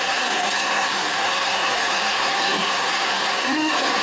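Handheld hot-air blower running steadily with an even rush of air, heating a sheet of Depron foam to soften it for bending.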